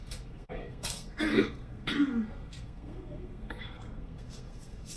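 A woman clears her throat with short rough coughs, about a second in and again around two seconds in; she is under the weather.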